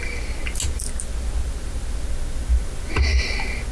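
A computer mouse clicks sharply about a second in, with a couple of fainter clicks just after; near the end there is a short, soft breath.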